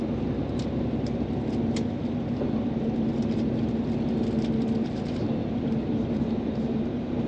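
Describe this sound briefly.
Steady rumble of a coach cruising at speed, heard from inside the cabin: engine hum and road noise.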